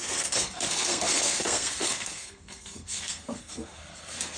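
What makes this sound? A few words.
plastic bag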